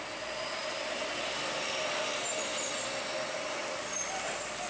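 Heavily loaded Hino 500 three-axle truck driving past, its diesel engine pulling uphill under load. It is a steady, loud drone with one held note, loudest about two seconds in and easing off near the end.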